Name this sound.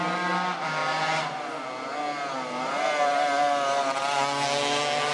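moped engine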